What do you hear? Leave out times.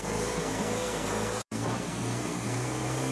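Vehicle engine running steadily, its pitch wavering slightly as the revs rise and fall.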